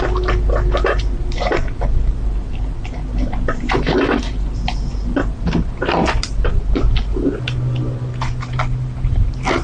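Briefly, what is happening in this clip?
Handling noise: irregular clicks, rustles and crunchy scraping as hands work a plastic tub lid, wire and a paper tube, and scrape copper wire with a blade.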